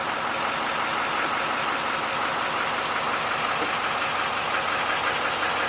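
Engine of a medium-duty pickup truck idling steadily.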